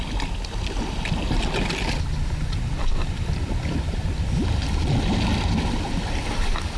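Shallow sea water sloshing and lapping close by, over a low rumble, with scattered small clicks and one short, sharp, louder sound about three seconds in.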